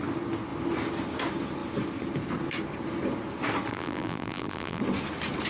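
Side window panel of a Corsair 750D computer case being unlatched and lifted off: a sharp click about one and a half seconds in, another near three seconds, then a run of clicks and knocks. A faint steady hum runs underneath.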